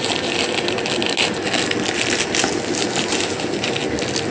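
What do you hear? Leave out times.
Plastic courier mailer bag being crinkled and torn open by hand: a steady rustle broken by scattered sharp crackles and snaps of the plastic.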